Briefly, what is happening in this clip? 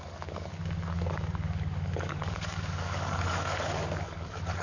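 Chevrolet Colorado pickup's engine running at low speed as it drives through a shallow, rocky creek.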